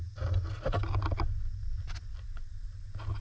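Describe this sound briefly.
Low, steady rumble of a car running, with scattered clicks, knocks and scraping noises over it.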